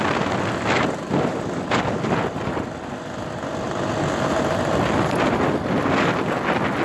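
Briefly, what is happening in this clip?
Wind rushing and buffeting over the microphone on a moving Lambretta scooter, its two-stroke engine running under the wind noise.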